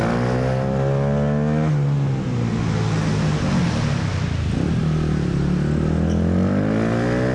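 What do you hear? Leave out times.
Small motorcycle engine, heard from on board, revving up and down as the bike laps a tight track.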